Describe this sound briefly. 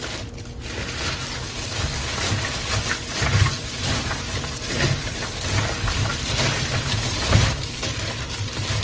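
Plastic-gloved hand tossing and squeezing julienned radish with chili flakes and seasoning in a bowl: a steady wet rustle and crackle of glove and radish strips.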